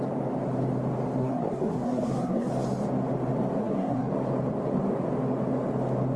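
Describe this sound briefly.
Steady low droning hum from the sky, like a plane that is passing but never passes, holding the same pitch and loudness throughout.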